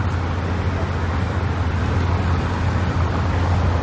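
Steady outdoor road-traffic noise: a continuous low rumble under an even hiss, with no distinct events.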